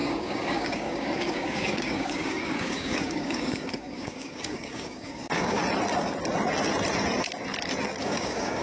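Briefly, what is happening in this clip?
Scale RC rock crawler driving over gravel and rocks: small electric motor and gears whirring, tyres crunching and stones clicking.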